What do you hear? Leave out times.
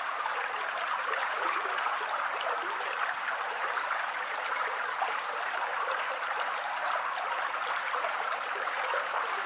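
A shallow stream flowing over gravel and stones, a faint, steady rush of water.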